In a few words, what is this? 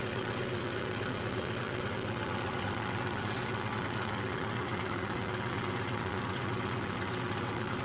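car engine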